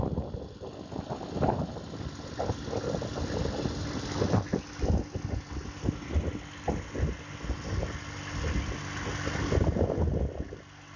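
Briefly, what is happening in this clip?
VST Mitsubishi Shakti 22 hp tractor's diesel engine running steadily while pulling a seed drill.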